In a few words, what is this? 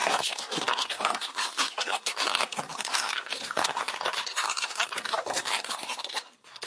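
balloons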